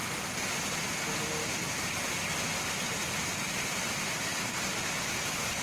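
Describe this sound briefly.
Steady outdoor background noise: an even rush with no distinct events.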